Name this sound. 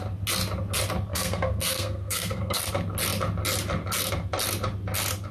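ratchet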